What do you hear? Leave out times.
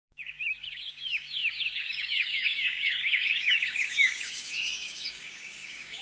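Silence.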